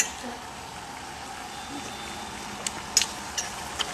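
Pan of vegetable avial simmering on a gas stove: a soft, steady hiss with a few light clicks, the loudest of them near the end.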